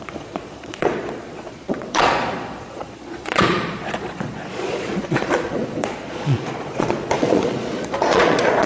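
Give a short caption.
Cardboard product box being worked open by hand on a wooden table: scattered sharp clicks and taps, with short stretches of scraping and rustling cardboard.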